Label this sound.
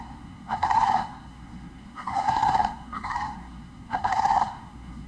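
crane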